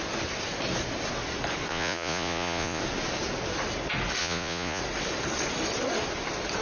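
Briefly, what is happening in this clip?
Courtroom room noise from the microphones at the tables: a steady low rumble and hum, broken by scattered light knocks and paper rustles.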